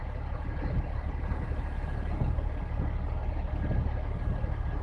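Yard truck engine idling steadily, heard from inside the cab, with light rain falling on the cab and windshield.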